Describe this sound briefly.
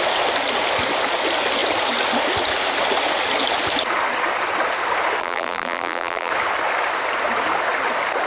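Steady rushing hiss like running water, changing in tone abruptly a few times.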